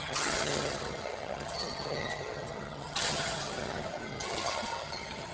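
Badminton rackets hitting a shuttlecock in a singles rally: three sharp hits about two and a half seconds apart, with background voices.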